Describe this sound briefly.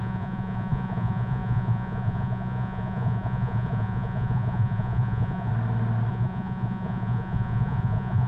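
Comco Ikarus C42B ultralight's engine and propeller droning steadily in level flight, heard from inside the open-sided cockpit with a deep, even hum.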